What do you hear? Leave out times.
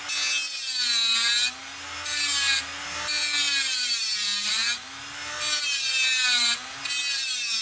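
Dremel rotary tool with an abrasive cut-off wheel grinding through a metal stop on a floppy drive chassis.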